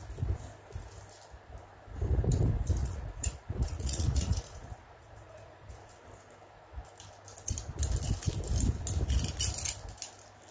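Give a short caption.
Plastic beads of a Hello Kitty charm bracelet clicking and rattling against each other as it is handled, in two busier spells, with soft thumps of handling.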